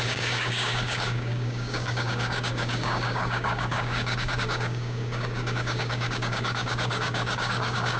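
Coloured pencil scratching rapidly back and forth on coloring-book paper, shading in petals, over a steady low hum. A single sharp click just after the start.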